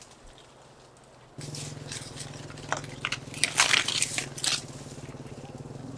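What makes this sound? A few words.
leaves rustling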